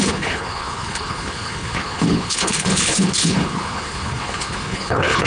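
Aluminium foil crinkling and rustling as it is handled, folded and pressed by hand, in three short bursts.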